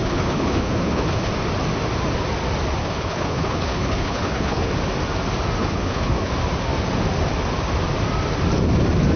Ave, Ridgewood, NY, USA - Heavy rain with distant a thunderstorm
Heavy rain with a distant thunderstorm.
Zoom H6
New York, USA